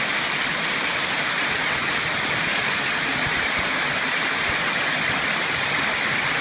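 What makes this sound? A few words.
waterfall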